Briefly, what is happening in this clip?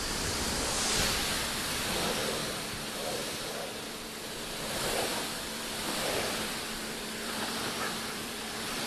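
Electric pressure washer spraying water onto a car's body panels, a steady hiss of spray with a low, steady hum underneath.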